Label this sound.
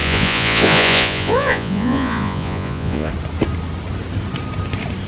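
plant rustling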